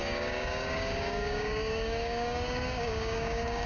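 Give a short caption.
Triumph Street Triple R three-cylinder engine on track, revving up under acceleration and falling back as the throttle closes for corners, several times over.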